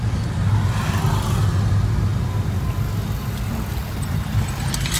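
Inside a moving car's cabin: steady low engine and road rumble while driving. A few short high clicks come near the end.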